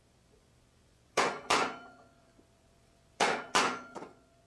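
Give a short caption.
A hammer striking the head of a hand-held steel scale chisel, driving it into a lump of lead to leave scale-shaped impressions: three pairs of sharp metal blows.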